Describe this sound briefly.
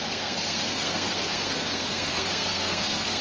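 Loader-backhoe engine running steadily, driving a hydraulic concrete pump attachment that is pushing concrete out of its delivery pipe.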